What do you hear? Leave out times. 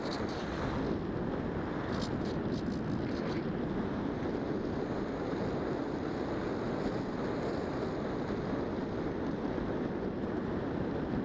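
Steady rush of airflow buffeting the onboard camera's microphone as a Bixler 1.1 foam RC plane flies at altitude.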